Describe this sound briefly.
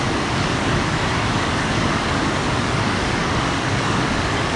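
Waterfall on a rain-swollen creek: a steady, loud rush of water that does not let up.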